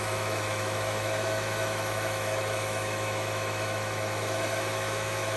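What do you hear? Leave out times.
The two-stroke engine of a backpack mist blower runs steadily at high speed, blasting fish-feed pellets out over a pond through its nozzle.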